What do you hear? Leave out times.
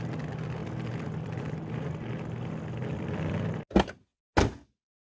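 Car engine running steadily.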